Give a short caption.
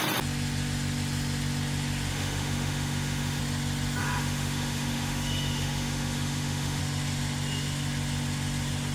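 Small diesel engine driving a mobile dewatering pump, running with a loud, fast clatter.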